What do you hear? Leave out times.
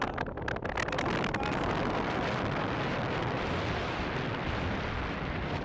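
Loud wind buffeting the microphone of a camera carried on a tandem paraglider in flight.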